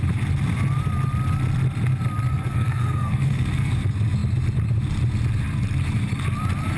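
Baja Hammer speedboat's inboard engine running at high speed, a loud, steady low drone with the rush of wind and water over it. A thin whine wavers slightly between about a half and three seconds in.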